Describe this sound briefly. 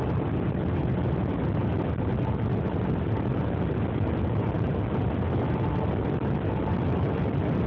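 Cabin noise of an Audi A6 3.0 TDI quattro accelerating hard at about 200 to 245 km/h: the V6 turbodiesel pulling under load beneath heavy wind and tyre noise. The sound is loud and steady and grows slightly louder as the speed climbs.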